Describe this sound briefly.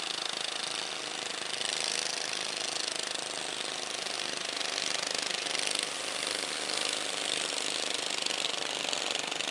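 Engines of several motorised outrigger fishing boats running as they come in through the surf, mixed with the wash of breaking waves.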